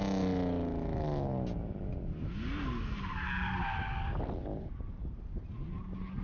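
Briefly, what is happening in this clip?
Drift car engine revving hard, its pitch climbing and dropping again and again as the throttle is worked through the slide.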